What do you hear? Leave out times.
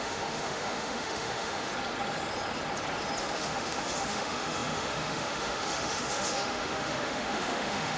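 Ikarus bus diesel engine running as the bus manoeuvres and drives off, with a few short air hisses.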